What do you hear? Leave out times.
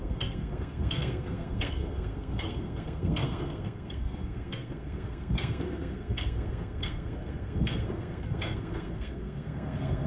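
Diesel railcar running along the track, heard from inside.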